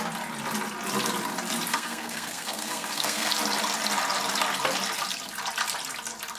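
Water pouring in a steady stream from a dehumidifier's plastic collection tank into a plastic bucket, trailing off near the end as the tank empties.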